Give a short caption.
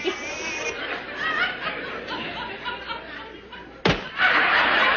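Studio audience laughing.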